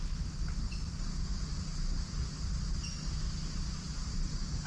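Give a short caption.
Steady high-pitched drone of an insect chorus in summer woods.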